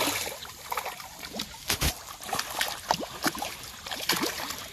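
Pond water lapping and splashing at the bank: a run of small, irregular splashes and clicks, with one sharper splash about two seconds in.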